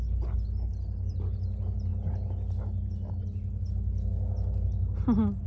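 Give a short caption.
Dalmatians playing in long grass: faint scuffles and soft dog sounds over a steady low hum.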